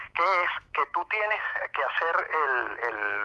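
Speech only: a man talking in Spanish over a remote link, the voice thin and phone-like.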